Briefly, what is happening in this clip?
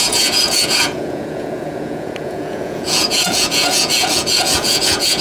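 Triangular file cutting decorative grooves across a forged steel hinge strap.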